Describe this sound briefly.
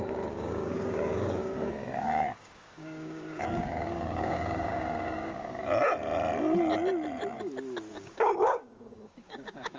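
Yellow Labrador growling steadily while tugging on a leash in play.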